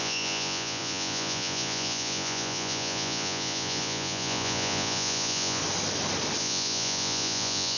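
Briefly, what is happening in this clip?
Steady mechanical din of machines running on a plastic film and packaging factory floor: film extrusion, winding and pouch-making machines.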